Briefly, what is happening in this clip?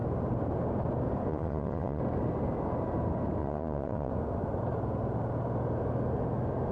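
Honda NT700V Deauville's V-twin engine running under way, heard through steady wind and road noise on a helmet-mounted camera.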